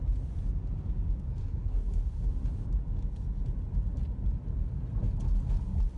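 Car cabin noise while driving slowly: a loud, uneven low rumble, with a few faint clicks.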